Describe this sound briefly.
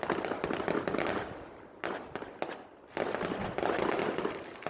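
Fireworks display.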